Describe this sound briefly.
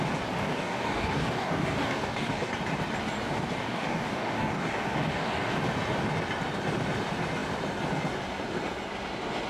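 Express passenger train hauled by a WAP-7 electric locomotive passing close at speed: a loud, steady rush of coach wheels on the rails with clickety-clack over the rail joints.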